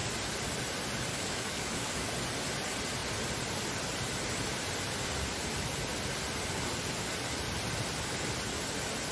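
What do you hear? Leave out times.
Waterfall streaming down a cliff face and cascading over boulders: a steady, even rush of water.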